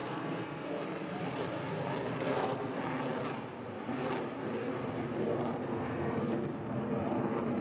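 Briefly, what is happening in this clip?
Jet noise from a MiG-29 fighter's twin RD-33 turbofan engines during a flying display: a loud, continuous rushing roar that swells and eases as the jet passes.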